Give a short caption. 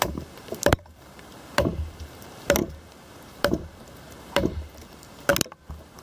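A Condor Pack Golok, a short, heavy machete-style chopper, chopping into a log.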